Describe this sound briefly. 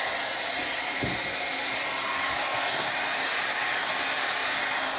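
Handheld hair dryer running steadily on its cool setting, blowing air over wet acrylic pour paint on a canvas.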